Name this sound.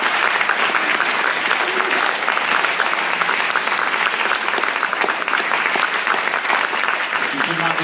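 applause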